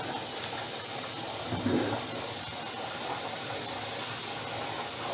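Kitchen tap running a steady stream of water into a pot in a stainless-steel sink, an even hiss of water. About two seconds in there is a brief low sound.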